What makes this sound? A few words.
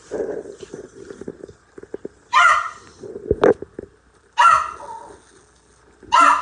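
dog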